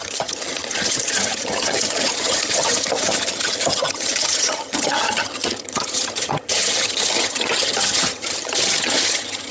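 Clear plastic packaging bag crinkling and crackling in irregular bursts as a mini food chopper wrapped in it is handled and lifted out of its box, with a few sharper clicks.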